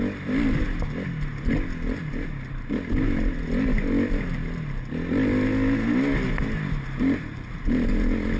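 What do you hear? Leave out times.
Enduro motorcycle engine revving up and falling back again and again as it is ridden, heard from the rider's helmet camera, with scattered sharp knocks.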